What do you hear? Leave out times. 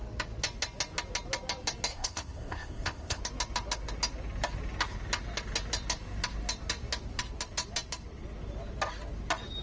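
Metal ladle knocking and scraping on a large flat griddle as dabeli masala is scooped up.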